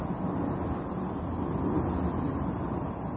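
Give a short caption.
Steady, unbroken high-pitched chorus of insects in the surrounding woods, with a low, uneven rumble underneath.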